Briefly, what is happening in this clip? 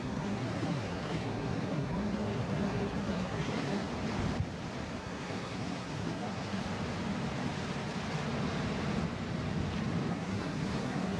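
Surf breaking and washing against a boulder rock wall, a steady rushing noise, with wind buffeting the microphone.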